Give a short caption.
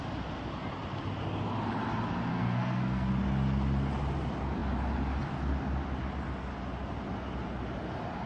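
Road traffic.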